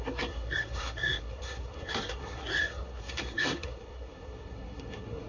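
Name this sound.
metal clanking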